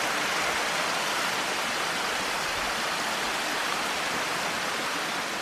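Small mountain stream spilling down a rocky bank in a narrow cascade: a steady rush of water that cuts off suddenly near the end.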